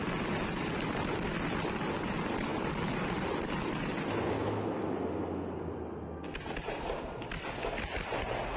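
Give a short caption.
Professional fireworks display.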